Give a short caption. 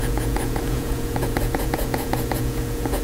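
Derwent Drawing Pencil shading on paper, faint and scratchy, with many quick short strokes in a row.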